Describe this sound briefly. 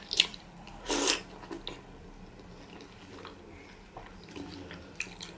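Close-up eating sounds of fufu and light soup eaten by hand: wet squelching of the soft dough and soup, chewing, and sharp wet clicks and smacks at irregular moments.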